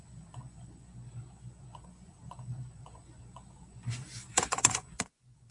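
Computer keyboard and mouse being used: faint scattered clicks, then a quick run of louder keystrokes about four seconds in, which cuts off suddenly.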